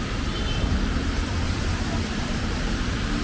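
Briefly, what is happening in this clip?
Steady city street traffic noise: vehicles running along a busy road.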